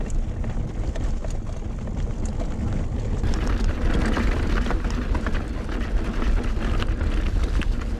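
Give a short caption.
Wind buffeting an action camera's microphone over the rattle and clatter of a mountain bike riding a bumpy dirt trail.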